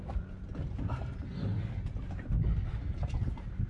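Creaks, clicks and knocks from a fiberglass boat hardtop shifting against its wooden support posts as it is held up and moved by hand, with one heavier thump about two and a half seconds in.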